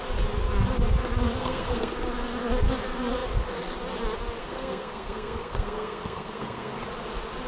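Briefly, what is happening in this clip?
Honeybees buzzing at the hive entrance: a steady hum of many wings.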